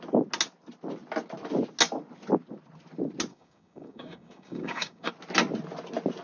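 Irregular light knocks and clicks of things being handled and set down in a kitchen, a dozen or so in a loose, uneven string, one sharper knock a little over one and a half seconds in.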